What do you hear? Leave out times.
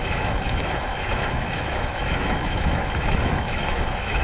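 Road bike rolling on an asphalt path.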